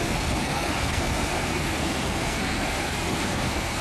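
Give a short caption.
Waterfall with a heavy flow pouring onto rocks: a steady, even rush of falling water.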